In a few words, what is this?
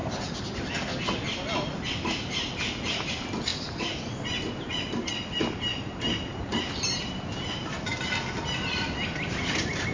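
knocks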